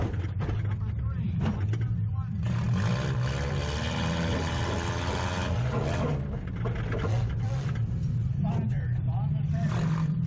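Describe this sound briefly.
Engine of a full-size demolition derby car heard loud inside its stripped cabin, its pitch rising and falling as the throttle is worked during the heat.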